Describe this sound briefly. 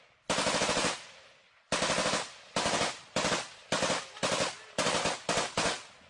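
Machine gun firing about a dozen bursts of automatic fire. The first three bursts are longer.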